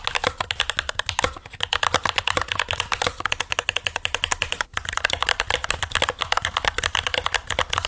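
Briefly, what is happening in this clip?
Typing sound test on a capsunlocked CU65 65% hot-swap mechanical keyboard with Durock L7 linear switches on 62 g springs, Durock V2 stabilizers and PBT keycaps: a fast, continuous run of key clacks.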